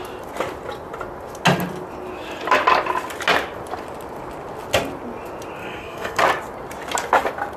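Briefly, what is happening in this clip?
Scattered sharp wooden knocks and clatters as split firewood is fed into the firebox of a wood-burning steel-drum stove.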